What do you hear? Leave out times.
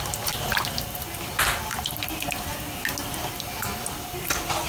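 Thick, creamy white sauce being stirred with a spoon in a frying pan.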